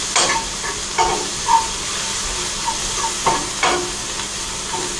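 Fresh mushrooms and garlic sizzling in butter in a frying pan as they are stirred, with several short scrapes of the stirring utensil against the pan. The sharpest scrape comes about half a second in.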